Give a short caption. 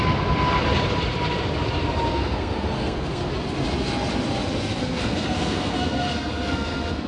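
Boeing 777 twin-jet at takeoff power.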